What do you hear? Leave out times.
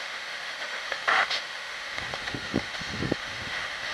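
Sangean ATS-505 shortwave radio giving steady static hiss through its speaker while being tuned down through the 16–17 MHz band, with no station coming in. A few short blips and crackles break through the hiss as it steps across frequencies.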